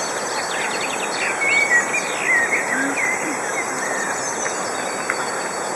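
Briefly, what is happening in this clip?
Outdoor ambience of birds chirping and singing in the trees: many short calls scattered throughout, over a steady background hiss.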